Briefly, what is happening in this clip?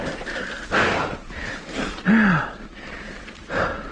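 Mountain bike riding down a dirt singletrack: tyres on dirt and the bike rattling over bumps in irregular bursts.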